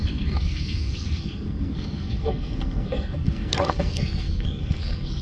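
Small birds chirping over and over in short, high notes above a steady low rumble, with one brief louder sound nearly four seconds in.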